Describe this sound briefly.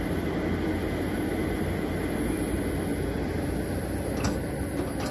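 Heavy diesel engine running steadily as a loaded multi-axle dump truck drives away over a dirt site.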